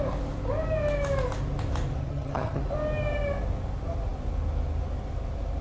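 Feverish young tabby kitten meowing three times, each a short cry falling in pitch, while its temperature is taken with a thermometer under its tail. A few sharp clicks come between the second and third cries.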